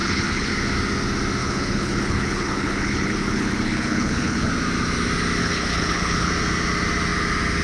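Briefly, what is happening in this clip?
High-pressure washer running steadily: a constant motor hum under the hiss of the water jet.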